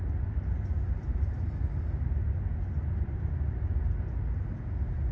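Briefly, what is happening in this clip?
Steady low rumble of a Fuxing high-speed train running at speed, heard from inside the passenger car.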